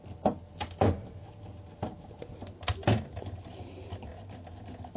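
Irregular clicks and knocks of a screwdriver and hands working on the metal and plastic parts of an opened dot matrix printer, about half a dozen sharp taps with the loudest about a second in.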